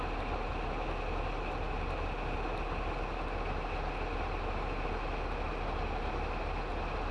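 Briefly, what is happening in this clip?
Diesel locomotives idling close by.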